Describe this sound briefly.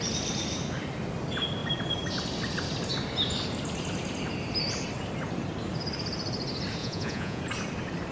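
Birds chirping and singing, high trilling phrases over a steady hiss.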